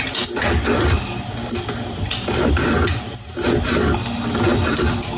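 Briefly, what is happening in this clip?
Kitchen knife chopping an onion on a cutting board: a run of quick, irregular taps of the blade hitting the board.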